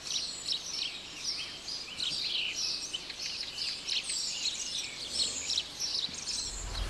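Several birds singing, a busy mix of short, high chirps and trills overlapping one another. A low rumble comes up near the end.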